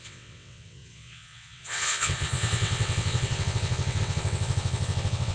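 Royal Enfield Classic 500 fuel-injected single-cylinder engine spun by its electric self-starter about one and a half seconds in, catching almost at once and then running at a steady idle with an even, rapid beat. The start comes right after the self-starter wiring has been reconnected to cure the bike's starting problem.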